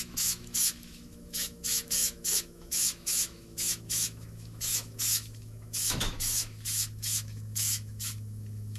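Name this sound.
spray can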